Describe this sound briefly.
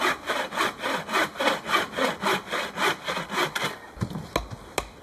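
Hand saw cutting through a log of firewood in quick, even back-and-forth strokes.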